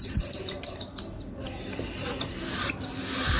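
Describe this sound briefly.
Lutino cockatiel chick begging while being syringe-fed.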